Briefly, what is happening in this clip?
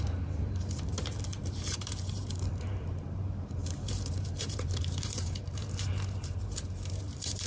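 Gold foil and white paper wrappers of a chocolate bar crinkling and tearing as hands peel and unfold them.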